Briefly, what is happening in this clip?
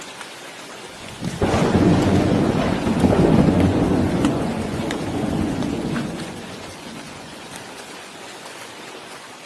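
Steady rain falling, with two rolls of thunder.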